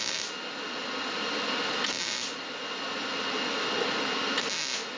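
MIG welder laying three short tack welds on steel body sheet metal, each a sizzling burst of about half a second, roughly two seconds apart.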